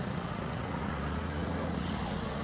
Jimowzod, Ponso no Tao - On the road
sound of the waves, On the road, An old man is finishing the bottle, Traffic Sound
Zoom H2n MS +XY
Taitung County, Taiwan, 30 October 2014